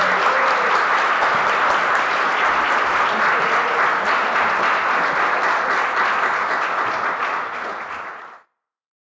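Audience applauding steadily. It tails off slightly and then cuts off suddenly near the end.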